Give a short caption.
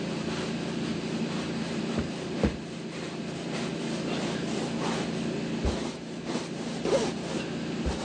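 A stiff-bristled scrub brush on a pole rubbing back and forth over carpet in repeated strokes, agitating pre-spray into the pile, with a few sharp knocks. Under it, a carpet-cleaning machine hums steadily.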